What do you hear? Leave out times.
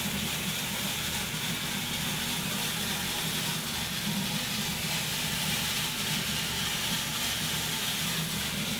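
Probat L12 drum coffee roaster running, a steady machine hum of its motors and fans with a constant hiss.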